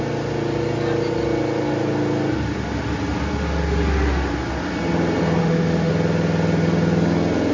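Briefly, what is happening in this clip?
Motorcycle engine on a dynamometer, running steadily at moderate revs.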